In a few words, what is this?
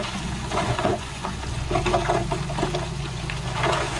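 diesel engine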